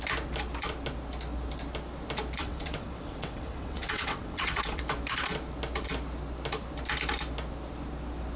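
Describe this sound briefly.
Computer keyboard keys tapped in short, irregular clusters, over a faint steady fan hum.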